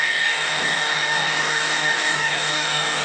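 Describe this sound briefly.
Thunder Tiger .50-size nitro R/C helicopter running on the ground: its glow engine and spinning main rotor make a steady, high-pitched drone.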